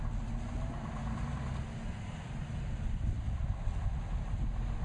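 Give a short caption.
1964 Mack B61 truck's Thermodyne diesel engine running as the tractor unit pulls through an intersection and drives off.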